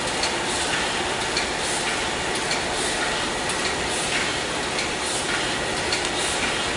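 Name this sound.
tube filling machine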